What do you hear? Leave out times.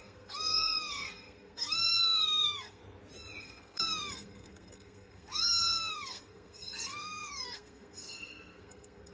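A young kitten meowing over and over.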